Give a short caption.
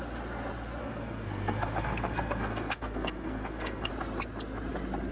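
Heavy diesel engine of a bulldozer running under load.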